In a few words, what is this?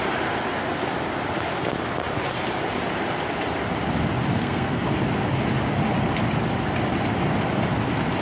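rain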